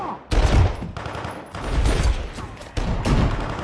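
Film gunfight with handgun shots: three heavy shots a little over a second apart, each with a long echoing tail.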